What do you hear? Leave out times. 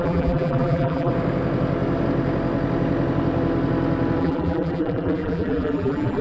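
JCB 542 telehandler's diesel engine running steadily as the machine works.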